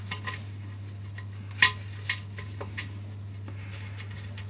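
Small metallic clicks and clinks as a brass washer and wing nut are fitted and threaded onto a toilet cistern's fixing bolt by hand, with one sharper click about two seconds in. A steady low hum runs underneath.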